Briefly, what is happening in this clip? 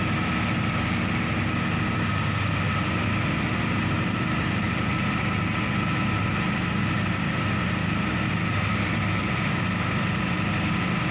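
Heavy diesel engine of a crawler crane running steadily while it works its hook.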